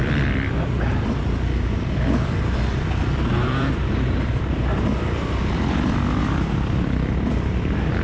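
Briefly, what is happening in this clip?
Yamaha motocross bike engine heard from onboard while riding a dirt track, its pitch rising and falling again and again as the throttle is worked.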